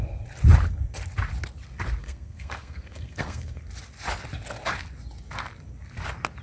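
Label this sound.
footsteps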